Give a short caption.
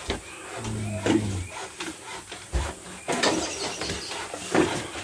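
Scattered knocks, taps and clacks of people working and moving about inside a bamboo-walled house.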